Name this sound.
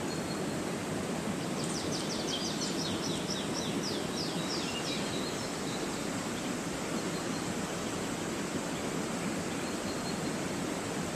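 birds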